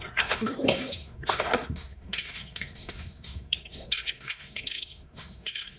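Irregular metallic clinks and taps of hand tools and metal parts being handled during engine repair work.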